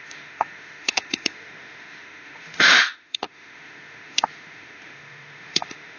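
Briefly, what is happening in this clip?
Computer mouse clicks, scattered and irregular, over a steady hum.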